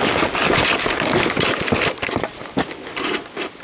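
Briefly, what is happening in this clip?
Hiking footsteps on a mountain trail.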